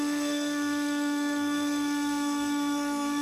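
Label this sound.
model airplane motor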